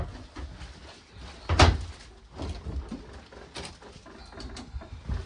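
A door inside a fifth-wheel camper clunking as it is opened, with one sharp knock about one and a half seconds in, and footsteps thumping on the camper floor as someone walks down the hallway.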